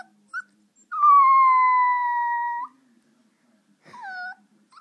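An 11-week-old Maltese puppy whining: two short high whimpers, then one long steady high whine lasting almost two seconds, and a falling whimper about three and a half seconds in. This is a young puppy's crying on its first day away from its mother.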